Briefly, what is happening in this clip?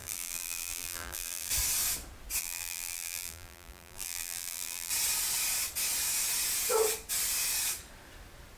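Aerosol spray paint can hissing in long passes with brief stops between strokes, laying on a third coat of paint.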